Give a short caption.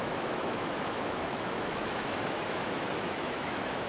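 Ocean surf washing up over a flat, shallow beach: a steady, continuous rush of water with no breaks.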